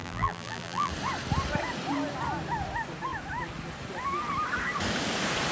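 Surf breaking on a sandy beach, the wash growing louder near the end, with a run of short, high, rising-and-falling squeaky calls, about two or three a second.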